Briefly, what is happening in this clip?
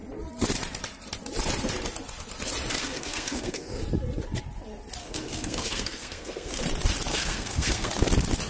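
Several Indian high-flyer pigeons cooing, with repeated low coos throughout. Bursts of rustling noise come and go.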